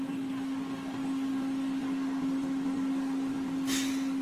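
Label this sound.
machine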